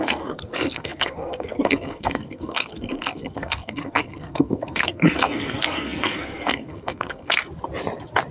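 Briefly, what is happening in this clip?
Close-miked eating of chicken curry and rice by hand: chewing and wet mouth noises, with the squelch of curry-soaked rice mixed in the fingers. Many sharp clicks at irregular intervals throughout.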